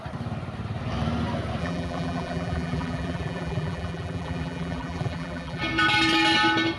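Truck engine idling with a steady low pulse. About five and a half seconds in, a loud vehicle horn sounds for about a second.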